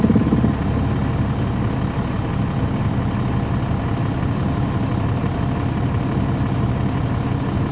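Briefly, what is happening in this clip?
Caterpillar C13 ACERT diesel engine of a 2009 NABI 416.15 (40-SFW) transit bus, heard from on board.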